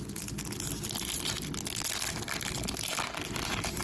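Silver foil trading-card pack wrapper being torn open and crinkled by hand: a dense run of crackling that is loudest about three seconds in.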